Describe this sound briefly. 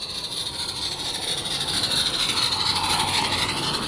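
A small live-steam garden-railway locomotive hauling two coaches passes by, giving a hissing, mechanical running sound.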